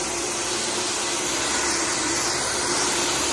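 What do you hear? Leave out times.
Handheld hair blow dryer running steadily.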